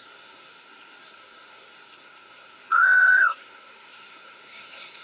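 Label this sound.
water splashing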